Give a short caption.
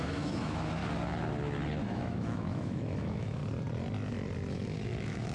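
Several motocross dirt bikes revving and riding, their engines rising and falling in pitch as they accelerate and pass.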